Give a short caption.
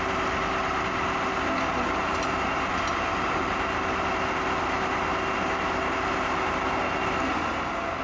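Diesel engines of road-rail excavators running steadily.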